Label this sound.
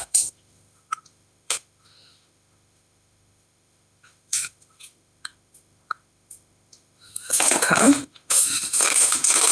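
plastic bag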